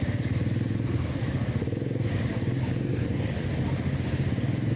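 Loud, steady low rumble of vehicles on a rain-soaked city street, with a hiss above it.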